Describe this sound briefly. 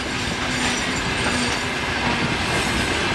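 Freight train of open gondola wagons passing close by: steady loud rumble and clatter of steel wheels on the rails, with a faint wheel squeal.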